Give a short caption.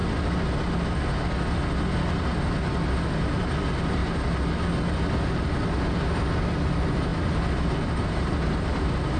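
Quest Kodiak's Pratt & Whitney PT6A turboprop and propeller running steadily with wind rush as the plane touches down and rolls out on a muddy grass strip.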